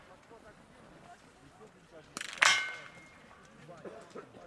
Demino, Russia, Biathlon complex - Shooting routine
Here near the Demino village biathlon complex find itself at the great river of Volga. Cross-country ski fiesta in a beautiful place for everyone. The recording depicts a warm-up shooting before biathlon competition for juniors. Just listen to those early reflections of the shots in a snow situation. It is a honey!
Recorded on Zoom H5 built-in X/Y stereo microphone by hand.
8 January, 12:00